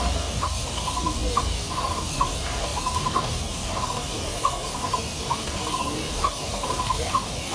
富陽自然生態公園, Taipei City, Taiwan - in the Park
Many elderly people doing exercise in the park, Bird calls, Cicadas cry
Zoom H2n MS+XY